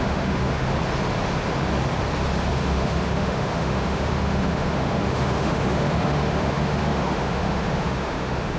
南寮村, Lüdao Township - sound of the waves
sound of the waves, Traffic Sound, Dogs barking
Zoom H2n MS +XY